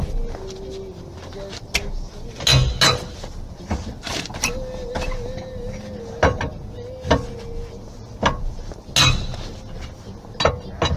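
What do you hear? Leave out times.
Irregular metal clinks and knocks of a four-way cross wheel wrench on a car's wheel nut as it is fitted and heaved round to loosen the nut, a few of the knocks much louder than the rest.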